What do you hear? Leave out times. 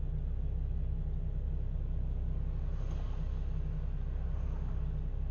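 Inside the cab of a 2012 Kenworth W900L on the road: its 600 hp Cummins ISX diesel runs at a steady low drone, mixed with road rumble.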